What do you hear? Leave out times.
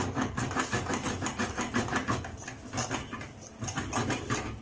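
Metal spoon stirring and tossing spaghetti in a stainless steel pan.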